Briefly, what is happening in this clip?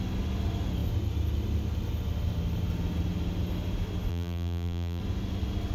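Straight-piped International DT466E inline-six diesel heard from inside the cab, pulling away and accelerating with a loud, deep exhaust rumble.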